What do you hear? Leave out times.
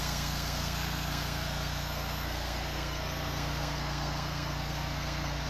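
Trailer-mounted drain jetter's engine running steadily while water hisses from a hose nozzle spraying a concrete floor.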